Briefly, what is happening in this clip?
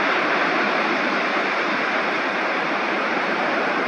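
Ocean surf breaking and washing up a sandy beach.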